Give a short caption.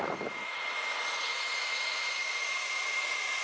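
Leaf blower running steadily, a loud rush of air with a steady high-pitched whine, blowing on a whirligig to turn its propeller.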